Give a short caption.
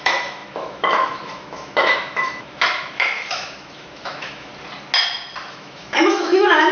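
A metal spoon stirring and scraping in a white ceramic bowl, mixing sautéed spinach with requesón.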